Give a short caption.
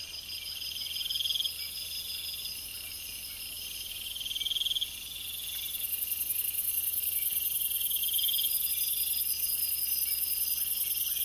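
Night insects, crickets, chirring steadily in woodland.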